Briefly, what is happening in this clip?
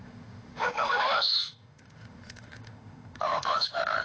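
Dexter talking keychain playing recorded voice lines through its tiny speaker.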